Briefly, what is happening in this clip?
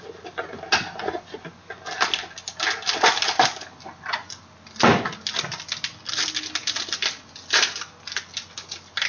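Rustling and crinkling of clear plastic card sleeves and holders as trading cards are handled, in irregular bursts.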